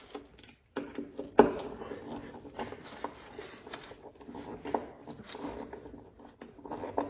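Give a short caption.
Hand screwdriver tightening the screws of a fabric door storage bag into a plastic side-by-side door panel.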